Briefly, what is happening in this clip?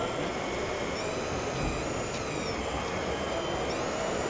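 Hydraulic pump and electric motors of a 1/14-scale Liebherr 960 RC excavator whining, several tones rising and falling in pitch as the boom and bucket move.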